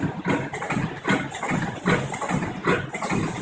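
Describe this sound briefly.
Automatic soft loop and patch handle plastic bag making machine running, with a steady, evenly repeating mechanical clatter from its strokes.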